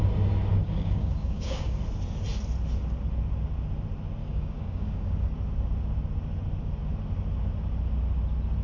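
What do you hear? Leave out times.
Dump truck's engine running steadily while its raised bed tips out a load of sand.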